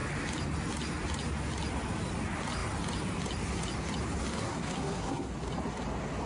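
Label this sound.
train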